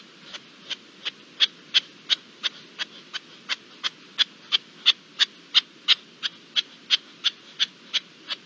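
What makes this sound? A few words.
bird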